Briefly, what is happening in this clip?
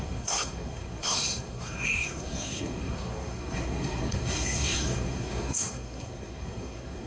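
Metal spoon clinking and scraping in a stainless steel bowl of barley bibimbap, with close-up chewing between spoonfuls.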